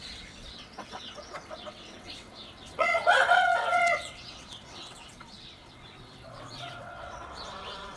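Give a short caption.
Chickens clucking in a coop.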